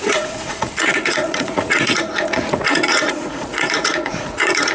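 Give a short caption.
Hand ratchet clicking in repeated runs of quick ticks as the loft-ladder frame's adjusting screws are tightened to draw the frame up to the ceiling.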